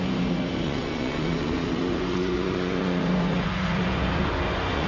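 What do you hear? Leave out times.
Riding zero-turn lawn mower engine running steadily under load as it mows, its pitch wavering slightly.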